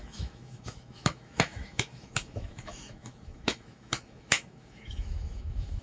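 A dozen or so sharp, quiet clicks at irregular spacing, a few of them louder than the rest. A low rumble comes in during the last second or so.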